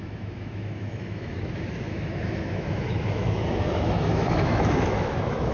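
A motor vehicle engine running, its low rumble growing steadily louder.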